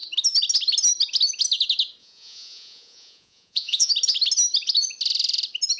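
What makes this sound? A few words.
finch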